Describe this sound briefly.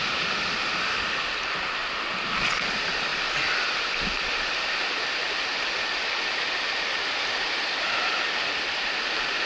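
Shallow river riffle, water rushing steadily over rocks.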